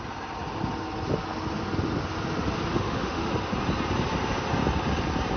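Heavy truck engine running steadily, with wind noise on the microphone.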